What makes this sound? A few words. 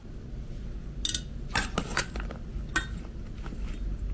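water, dishes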